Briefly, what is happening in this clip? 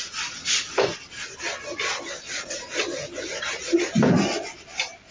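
Whiteboard eraser rubbed back and forth across a whiteboard, wiping off marker writing, in quick repeated strokes; a few strokes are louder.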